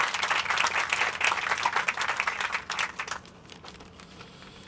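Audience applauding, a dense patter of handclaps that dies away about three and a half seconds in.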